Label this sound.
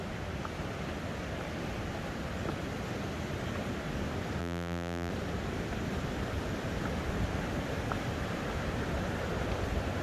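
stream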